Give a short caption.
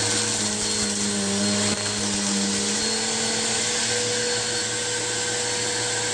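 Bissell Helix upright vacuum cleaner running steadily, its motor hum wavering slightly in pitch, with a thin high whine above it.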